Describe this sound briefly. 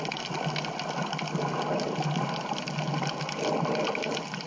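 Water rushing and bubbling around an underwater camera as the snorkeler swims, with a constant crackle of small sharp clicks.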